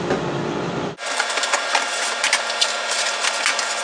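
Plastic wrapping crinkling and cardboard rustling as a faucet in a plastic bag is pulled out of its box: a dense run of small crackles and clicks. It starts abruptly about a second in, after quiet room noise.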